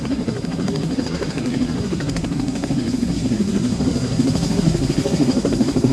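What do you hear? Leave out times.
Steady motor hum with a fast flutter, slowly getting louder.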